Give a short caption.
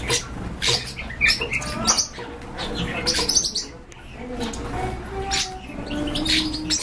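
Small cage birds chirping and twittering, with short sharp ticks scattered throughout.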